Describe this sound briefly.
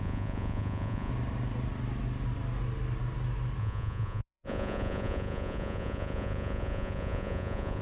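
An engine running steadily at a constant speed: a continuous low drone with an even pitch.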